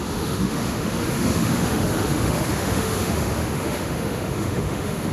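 Ocean surf washing over and around shoreline rocks: a continuous rushing wash that swells in the middle and eases near the end.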